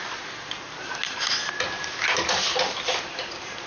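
Soft knocks and rustles of a toddler's hands against a closet door and frame, with one sharp click just over a second in.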